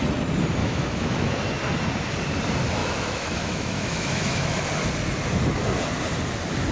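Gusty wind buffeting the microphone, over the engine noise of an Embraer E190 jet airliner rolling down the runway just after touchdown. A faint high whine falls slowly in pitch through the middle.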